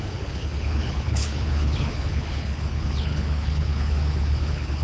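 Steady low outdoor rumble under a faint hiss, with one sharp click about one and a half seconds in.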